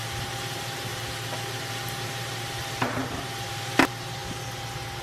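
A steady low hum with a constant higher tone above it, over a faint even hiss from the pan. A single sharp knock comes about four seconds in, as the can of milk is brought over the skillet.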